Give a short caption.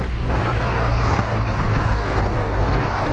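BMW R1200R LC's liquid-cooled boxer twin running under way.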